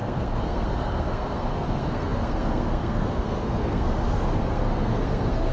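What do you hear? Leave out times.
Steady low rumble of a motorcycle running, mixed with street traffic noise.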